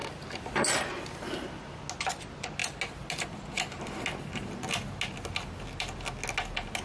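Small screwdriver driving a screw into the plastic arm of a weather-station sensor unit: a series of light, irregular clicks and ticks of metal on plastic, with a brief louder scrape just over half a second in.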